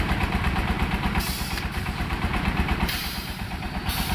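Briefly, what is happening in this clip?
A 24 HP diesel engine running steadily, driving a clay brick extruder with its conveyor and automatic cutting table.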